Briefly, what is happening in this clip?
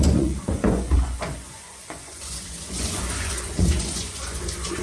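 Hand-held shower running, water spraying and splashing into a bathtub.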